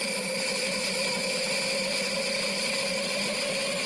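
3D-printed plastic ThermoJet pulsejet running on propane: a loud, steady drone at one pitch with overtones.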